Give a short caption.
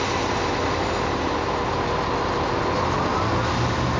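Diesel multiple-unit train engine running steadily.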